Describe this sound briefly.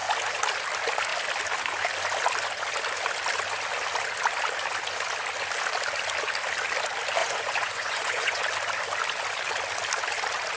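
Steady running water, trickling and splashing continuously, with many small droplet-like clicks and an even level throughout.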